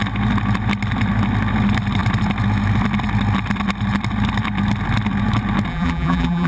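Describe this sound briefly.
Buell XB9SX's air-cooled V-twin engine running steadily at road speed, with heavy wind noise on the handlebar-mounted camera's microphone.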